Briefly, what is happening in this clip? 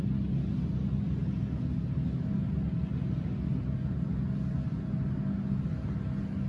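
Steady low rumble with a faint steady hum underneath, unchanging throughout.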